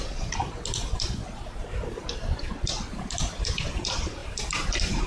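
Computer mouse clicks and keyboard key presses: a scattering of light, irregular clicks over a low background hum.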